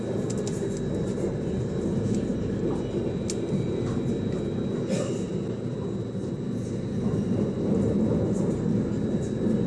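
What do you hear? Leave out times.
Metro train running through an underground tunnel: a steady rumble of wheels on rail with a thin, steady high whine and scattered light ticks.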